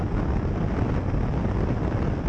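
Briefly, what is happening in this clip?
Motorcycle on the move, its engine running under a steady, heavy rush of wind buffeting the microphone.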